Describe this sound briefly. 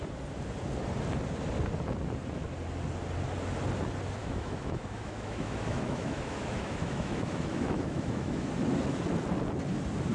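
Gusty wind ahead of a monsoon storm, rushing and buffeting the microphone.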